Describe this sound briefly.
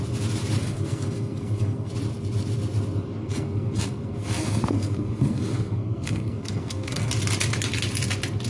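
Soup simmering in a stainless steel pot.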